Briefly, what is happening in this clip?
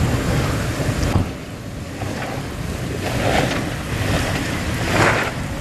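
Jeep Wrangler's engine running under load as it crawls up a rocky trail, growing louder as it approaches, with wind on the microphone.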